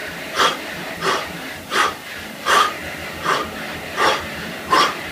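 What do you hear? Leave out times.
A man breathing hard while doing fast push-ups.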